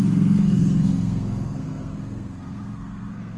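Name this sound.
vehicle engine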